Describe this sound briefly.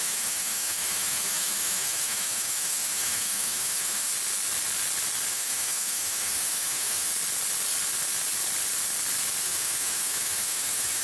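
Small Tesla coil with a flat spiral secondary running, giving a steady, loud, high hiss from its electrical discharge. The hiss starts and stops abruptly.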